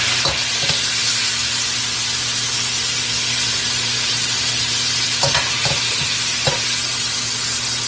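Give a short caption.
Pork strips sizzling in hot oil in a wok.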